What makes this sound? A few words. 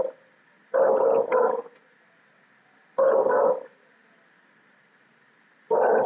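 animal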